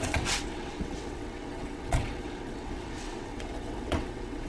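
Vacuum tubes being worked out of their sockets on a 1960 Zenith stereo's amplifier chassis: a few short clicks and knocks, a second or two apart.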